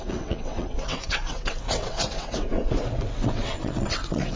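Close-miked chewing of a crunchy coated stick snack: irregular crisp crackles and clicks. Near the end come scraping and rattling as a handful of the dry sticks is picked up from the tray.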